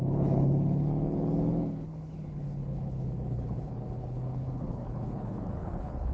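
Mercedes GL450's 4.7-litre V8, its exhaust modified with a 20 mm hole drilled before each rear muffler, accelerating with a rising exhaust note for about two seconds, then easing off to a steady low rumble as the SUV approaches.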